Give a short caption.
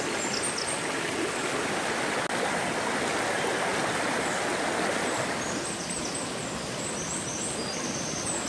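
Shallow river rushing over stones in a steady wash, with birds chirping high now and then.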